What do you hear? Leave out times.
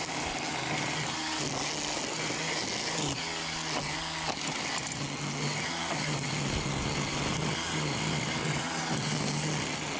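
DeWalt DCST922B 20V cordless string trimmer running at full trigger on its low speed setting, cutting weeds.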